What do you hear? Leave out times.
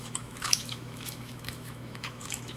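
Close-miked eating: crunchy bites and chewing, with frequent short sharp cracks scattered irregularly.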